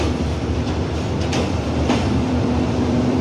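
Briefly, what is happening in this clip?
Passenger coaches of an express train rolling slowly past on the rails with a steady rumble.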